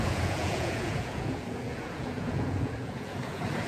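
Sea surf washing steadily on a beach, with wind on the microphone.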